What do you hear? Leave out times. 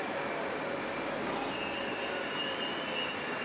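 Metro train (81-760/761 'Oka' car) braking to a stop in a station, heard from inside the car: steady running noise.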